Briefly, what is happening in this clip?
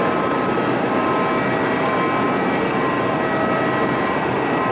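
Boeing 737-700's CFM56-7B turbofan engines on final approach: a steady rushing jet noise with several steady whining tones on top.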